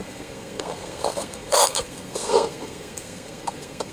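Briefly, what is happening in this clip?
Broad-bladed knife slicing shallots on a wooden stump chopping board: sharp, irregular cuts and knocks of the blade on the wood, in short clusters with pauses between.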